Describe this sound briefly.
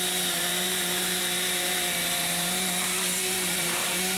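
Petrol chainsaw held at full throttle cutting through a wooden board, a steady high engine note.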